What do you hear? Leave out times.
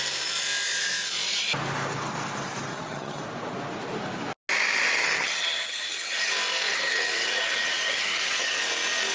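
Makita abrasive cut-off saw grinding through steel plate, a steady harsh cutting noise.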